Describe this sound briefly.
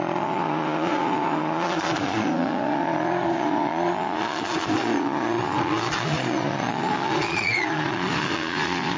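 Pontiac Firebird Trans Am's V8 revving up and down over and over in a long burnout, the rear tyres spinning on the road and a thin whine rising and falling with the revs.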